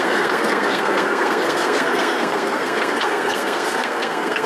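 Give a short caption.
Queensland sugar cane train running on its narrow-gauge tramway: a steady rolling noise of wheels on rail.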